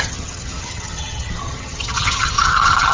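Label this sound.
pouring liquid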